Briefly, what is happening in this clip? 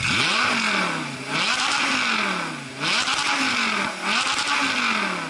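Audi R8 V10 Plus's V10 engine revved through an aftermarket Fi Exhaust valved catback system. It idles.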